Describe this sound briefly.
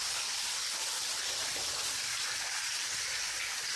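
Heavy rain pouring down and splashing onto a flooded concrete doorway and floor: a loud, steady rush of water.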